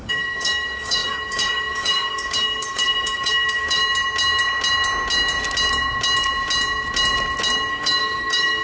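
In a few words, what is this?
crossing bell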